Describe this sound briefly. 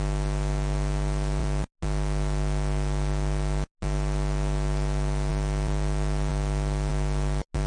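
Steady electrical mains hum with many overtones on the audio line.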